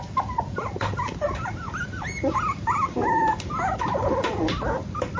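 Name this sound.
puppy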